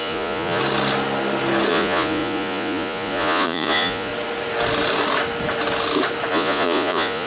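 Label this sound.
sewing machine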